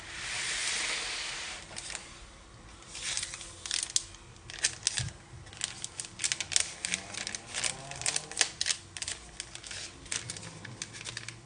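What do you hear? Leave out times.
Clear plastic and cellophane packaging crinkling and rustling as it is unwrapped and handled, in a dense run of irregular crackles.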